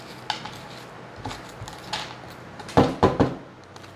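Metal spoon scraping seeds and stringy pulp out of a halved pumpkin, a run of short rasping strokes with three louder ones about three seconds in.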